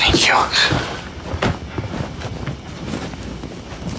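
A short, soft breathy whisper in about the first second, then quiet room tone with a few faint ticks.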